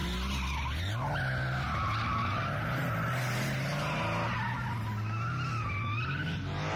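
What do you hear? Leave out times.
Drift car's engine revving up and down hard as it slides.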